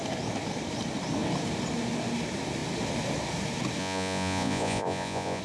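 A clay-covered toy car drops into a tank of muddy water with a short splash about four and a half seconds in, over a steady low rumbling noise.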